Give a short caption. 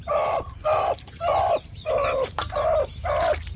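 A farmyard fowl calling.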